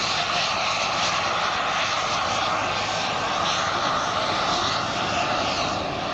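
KingTech K210 gas turbine of a 1/3.5 scale RC BAE Hawk jet running steadily as the model flies a low pass, a loud continuous jet rush.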